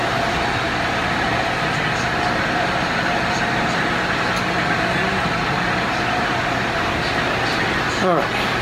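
Electric floor fan running with a steady, unchanging whir and a faint constant hum.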